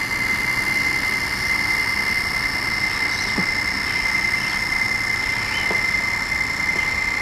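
HO-scale model train running on the layout track: a steady high-pitched whine from the model diesel locomotive's motor drive, with a couple of faint ticks from the wheels on the track.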